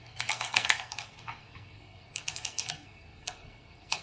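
Keystrokes on a computer keyboard in a few short bursts, typing a word correction into a document.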